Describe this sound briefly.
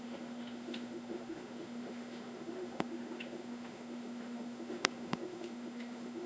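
Aquarium sponge filter bubbling faintly over a steady low hum.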